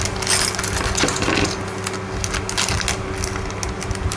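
Small plastic zip bag crinkling as it is opened and handled, with small white-metal miniature parts clinking inside it. Many short crackles and clicks, busiest in the first two seconds.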